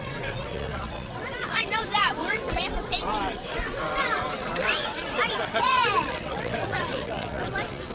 Soundscapes > Urban
Outside ChristmasCrowd December 5 2025
Recorded in a small town in southern Illinois on Friday December 5 2025. The soundscape is a gathering of people excited to attend the official Lighting of the Christmas Tree. A variety of voices are heard, and the overall feeling is happiness and anticipation. Marantz PMD 661 Deity SMic 2-S microphone
Christmas, Field-Recording, Holiday, People-gathering